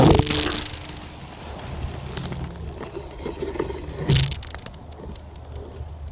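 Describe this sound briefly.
Gunshots.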